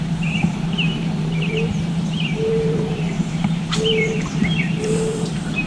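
Birds chirping in short high calls, with a few low, held cooing notes from another bird. A steady low hum runs underneath, and there is one faint click about three and a half seconds in.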